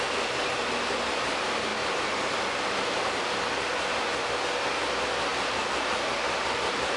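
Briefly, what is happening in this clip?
Chassis dynamometer rollers and a Corvette Z06's rear wheels and driveline coasting down after a power run, with a whine that falls slowly in pitch as they lose speed, over a loud steady rush of noise.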